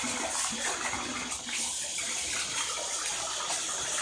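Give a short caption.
Water running from a bathtub faucet into the tub.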